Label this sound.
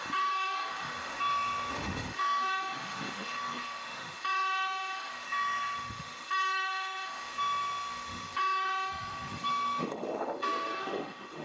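crossing bell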